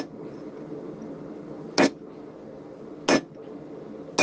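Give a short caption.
Hand hammer striking a red-hot steel bar held with tongs on an anvil.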